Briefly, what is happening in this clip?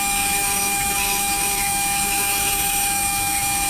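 Electric bench polishing wheel running steadily with a high, even whine and hiss as a steel machete blade is polished against it.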